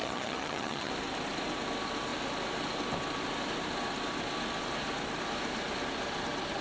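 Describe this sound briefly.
Steady road-traffic and engine noise, a motor vehicle engine idling.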